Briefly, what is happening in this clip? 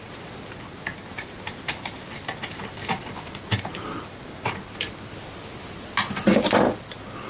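Pliers and thin tin-can sheet metal clicking and clinking as a small nut and bolt are tightened on the pivot of a homemade folding knife. The clicks come irregularly.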